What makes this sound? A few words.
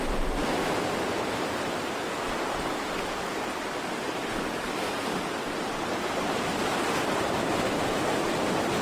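ocean waves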